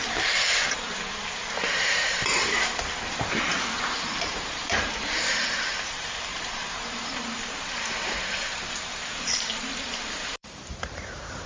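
Metal spoon scraping and tapping against a steel kadhai while cooked jackfruit is scooped out, a few faint scrapes and sharp clicks of metal on metal.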